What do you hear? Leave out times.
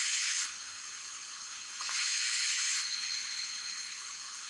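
Recorded steam sound from a Zimo sound decoder's small speaker in a Bachmann OO gauge Southern H2 Atlantic model locomotive.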